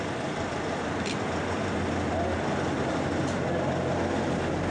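Road traffic noise with a motor vehicle's engine running steadily close by, and a short sharp click about a second in.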